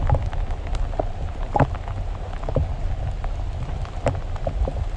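Steady rain falling, with scattered sharp ticks of drops landing close by.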